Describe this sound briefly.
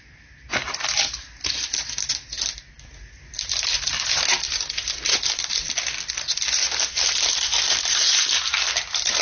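Trading card pack wrappers being torn open and crinkled by hand. A few short crackles come first.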